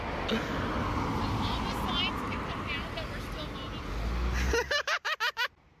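Road traffic noise from passing cars, with a low rumble as a vehicle goes by close about three and a half seconds in. Near the end comes a quick run of laughter.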